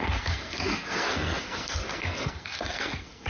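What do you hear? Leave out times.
Puppy chewing and biting on a rawhide bone.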